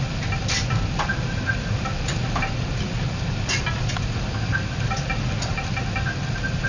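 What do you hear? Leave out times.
Steady low cabin rumble inside an Airbus A380-800 taxiing on the ground, with a few faint clicks and rattles.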